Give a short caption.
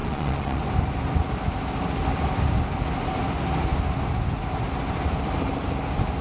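Helicopter in steady flight: engine and rotor noise with a low, fluctuating rumble and a steady hum running through it, wind rushing over the microphone.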